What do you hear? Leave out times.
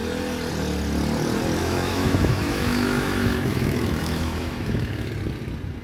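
A motor vehicle passing by.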